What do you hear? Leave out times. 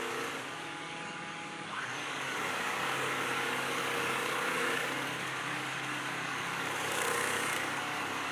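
Richpeace single-head computerized quilting machines running, several at once, giving a steady mechanical hum with a few held tones.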